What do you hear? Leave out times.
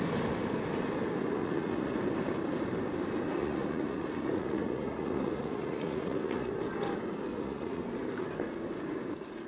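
High-output gas hose burner (Jera JB-103A) running under a cast-iron mini pan, a steady rushing hiss of flame.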